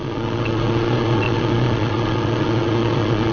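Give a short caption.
Metal lathe running at a steady speed, its motor and spindle drive giving an even, unchanging hum.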